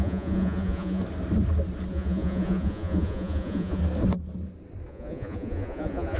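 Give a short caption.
Wind buffeting the microphone of a camera mounted on a sailboat's foredeck, with water rushing along the hull as the boat sails.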